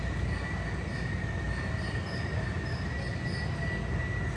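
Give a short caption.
Aircraft jet engine running on the apron, heard through the terminal glass: a steady high whine that wavers slightly in pitch over a low rumble.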